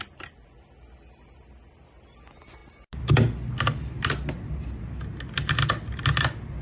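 Keys of an RK61 60% mechanical keyboard being pressed: a few faint clicks at first, then from about two and a half seconds in, louder irregular key clacks over a low background hum.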